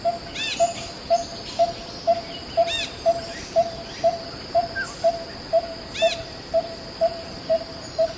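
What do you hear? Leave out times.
Forest ambience.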